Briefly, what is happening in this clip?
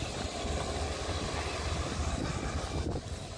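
A steady low rumble that wavers in level.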